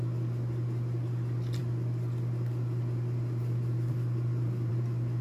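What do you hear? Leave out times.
A steady low hum, the loudest thing throughout, with a few faint clicks of someone biting and chewing pomelo.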